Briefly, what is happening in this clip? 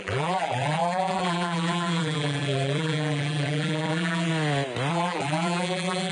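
Two-stroke chainsaw at full throttle cutting into a large tree trunk, its engine pitch sagging and recovering again and again as the chain bogs in the wood.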